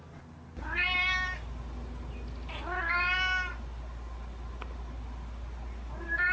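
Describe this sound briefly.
Cat meowing.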